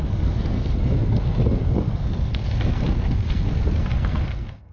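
Wind noise on the microphone of a bicycle-mounted camera while riding, with the bike's tyres crackling over a gravel path. It cuts off suddenly near the end.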